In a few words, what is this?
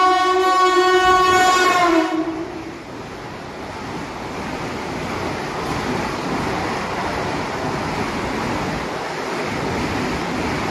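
train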